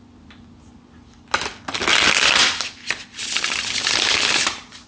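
A deck of tarot cards shuffled by hand: a short burst about one and a half seconds in, then two spells of rustling, slapping shuffles, the loudest about two seconds in and a longer one from about three and a half seconds in, with a few single card clicks between.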